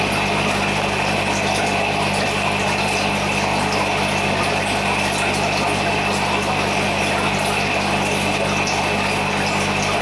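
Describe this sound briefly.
Aquarium filter pump running steadily: a low hum under a constant wash of moving water.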